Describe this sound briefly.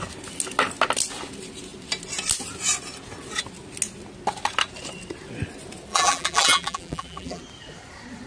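Scattered clicks and knocks of metal utensils being handled.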